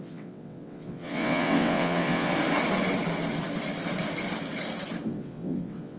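Steady mechanical whirring like a small motor, starting about a second in and stopping with a click about four seconds later.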